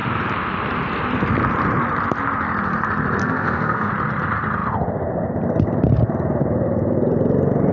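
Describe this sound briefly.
Steady rumble and rushing noise of riding a motorbike through traffic on a rain-soaked, flooded road.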